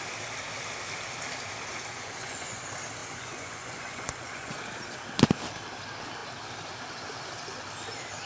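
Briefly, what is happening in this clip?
Steady rush of running water.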